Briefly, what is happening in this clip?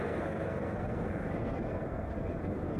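Wind rushing over an action camera on a Honda CB500X motorcycle riding downhill, with the parallel-twin engine running steadily underneath.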